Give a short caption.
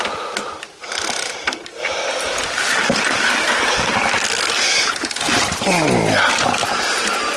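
Mountain bike riding down a steep dirt and rock trail.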